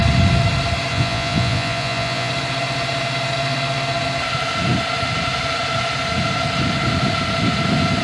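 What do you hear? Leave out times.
Field generators for the drone ground control shelters running with a steady machine hum and whine.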